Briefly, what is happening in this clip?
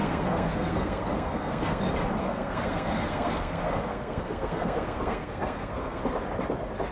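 Freight train of loaded container flat wagons rolling past with a steady rumble, its wheels clattering over the rail joints.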